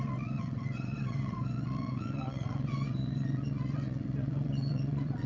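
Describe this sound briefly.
Open-air cricket ground ambience: a steady low hum under distant voices and scattered short high chirps.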